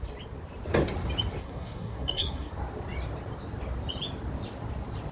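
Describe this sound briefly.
Canaries and other small finches in an aviary giving short, scattered chirps and call notes.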